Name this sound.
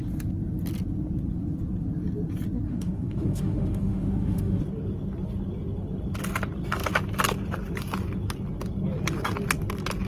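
plastic wrapper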